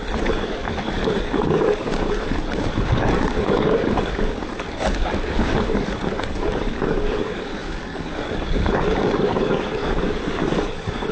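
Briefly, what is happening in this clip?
Orbea Rallon mountain bike riding over a rough dirt trail: continuous tyre and drivetrain noise with frequent knocks and rattles from the bike over bumps.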